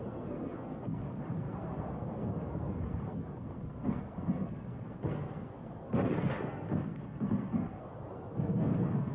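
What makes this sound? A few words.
gunfire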